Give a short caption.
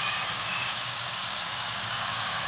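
Gulfstream G450 business jet's twin Rolls-Royce Tay turbofans.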